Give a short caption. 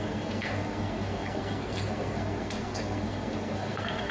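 Eating sounds: a wooden spoon clicking against a ceramic bowl a few times, with soft chewing.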